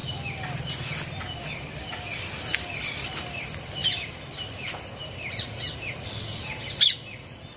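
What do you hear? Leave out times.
Outdoor field ambience: birds giving short chirps over and over over a steady high insect drone, with a low rumble underneath.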